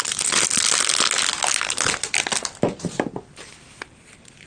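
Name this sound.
soap wrapper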